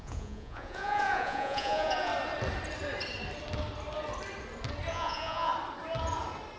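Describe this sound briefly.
Basketball dribbled on a hardwood gym floor, with players and bench shouting in a large gymnasium hall.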